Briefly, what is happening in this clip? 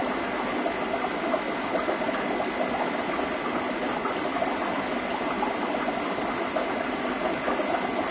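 Steady bubbling and running water from an aquarium's filtration, with a faint thin steady tone over it.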